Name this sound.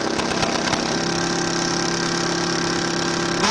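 motorcycle engine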